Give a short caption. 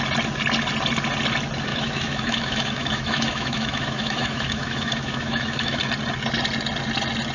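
Automatic transmission fluid pumping out of a Jeep XJ's disconnected transmission cooler line into a plastic bucket, churning and bubbling under the surface. Under it is the steady low hum of the engine idling in neutral, which drives the transmission pump that pushes the fluid out.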